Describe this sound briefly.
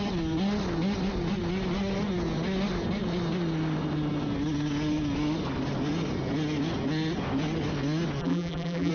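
85cc two-stroke dirt bike engine running hard, its pitch rising and falling again and again as the throttle is opened and closed.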